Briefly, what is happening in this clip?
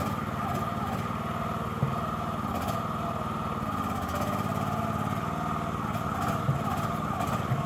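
Walk-behind tracked mini dumper's engine running steadily as the machine crawls through mud.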